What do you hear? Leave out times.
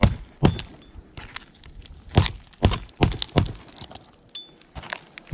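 AJC Mag roofing hatchet driving roofing nails into asphalt shingles.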